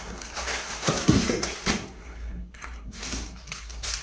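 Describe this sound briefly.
A British Shorthair kitten wrestling a small fabric catnip toy on a tile floor, with irregular crinkling and rustling as it bites and kicks the toy.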